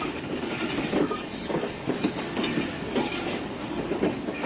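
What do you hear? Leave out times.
Passenger train running along the line, heard from its last coach: a steady rumble with the wheels knocking over rail joints again and again.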